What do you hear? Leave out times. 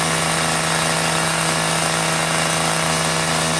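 Petrol disc cutter (cut-off saw) held at high, steady revs as its blade cuts through brickwork and very hard cement mortar.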